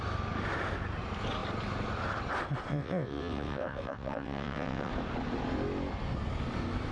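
Motorcycle engine running at low road speed, heard from on board the rider's own Honda XRE 300, with a nearby motorcycle and wind rush over the microphone. A few short sharp sounds come around two and a half to four seconds in.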